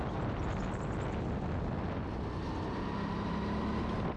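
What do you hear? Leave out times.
Go-kart engine running hard through a lap, its pitch rising and falling again and again as the kart accelerates and slows.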